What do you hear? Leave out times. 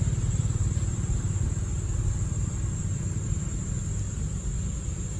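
A steady low background rumble, with a thin steady high tone above it.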